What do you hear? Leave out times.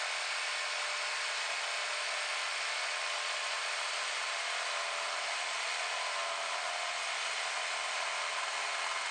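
A few scattered knocks and clicks, one sharp knock standing out.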